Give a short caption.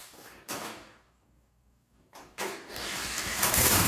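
Kohler Courage 20 single-cylinder engine of a Toro LX460 lawn tractor being started.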